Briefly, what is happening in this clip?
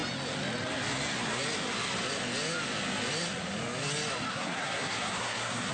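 Several motocross dirt-bike engines revving at once, their pitches rising and falling over each other without a break.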